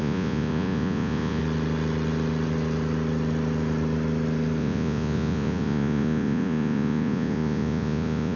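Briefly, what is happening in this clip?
Carlton SP7015 TRX stump grinder's engine running steadily at working speed while its cutter wheel grinds a stump. The engine note sags slightly and recovers a few times as the wheel bites into the wood.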